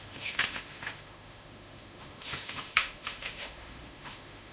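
Glossy paper pages of a comic book being handled and turned: two bouts of crisp rustling, each with a sharp snap, about two and a half seconds apart.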